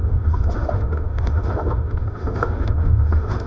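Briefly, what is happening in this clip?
Va'a (outrigger canoe) paddling at sprint pace: a steady rhythm of paddle strokes splashing and pulling through the water, over a continuous low rush of water along the hull.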